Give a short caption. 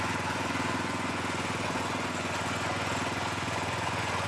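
Small single-cylinder petrol engine of a walk-behind garden cultivator running steadily while its tines till the soil.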